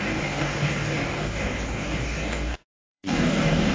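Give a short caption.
Car driving on a winding hill road, heard from inside: steady engine and tyre noise.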